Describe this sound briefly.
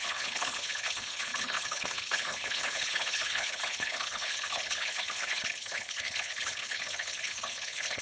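Puffer fish deep-frying in hot oil: a steady sizzle with dense fine crackling.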